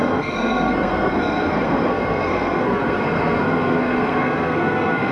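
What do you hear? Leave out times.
MBTA commuter diesel locomotive running with a steady, many-toned engine drone as the train pulls out.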